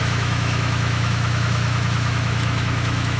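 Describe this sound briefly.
A GAZelle van's ZMZ-405 petrol engine running with a steady low drone.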